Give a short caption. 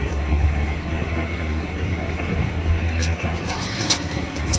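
Dump trailer's electric-hydraulic pump running with a steady whine as the loaded bed tips up to dump broken concrete.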